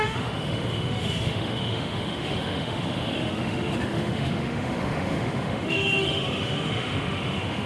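Street traffic running steadily, with a car horn held for about a second at the start, then fainter high tones over the traffic noise.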